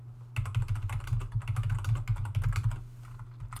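Typing on a computer keyboard: a quick run of keystrokes that starts about half a second in and stops about a second before the end.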